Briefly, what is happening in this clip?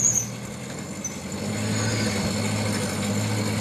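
Off-road 4x4 buggy's engine revving in repeated surges as it climbs through mud.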